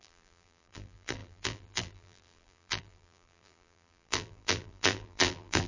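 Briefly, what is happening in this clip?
Hammer driving nails into wooden battens. First a few spaced blows.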